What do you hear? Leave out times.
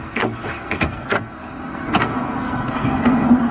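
Irregular clicks, knocks and rustling of a plastic trim panel being handled and hooked into place in a car's trunk area.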